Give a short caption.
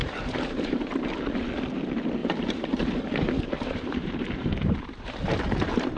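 Mountain bike descending a loose, rocky gravel trail: tyres crunching over stones and the bike rattling, with many sharp clicks and knocks, under wind buffeting the camera microphone.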